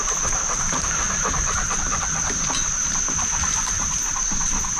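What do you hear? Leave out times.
A bicycle rolling along a dirt woodland trail, its tyres ticking and crackling over leaves and twigs.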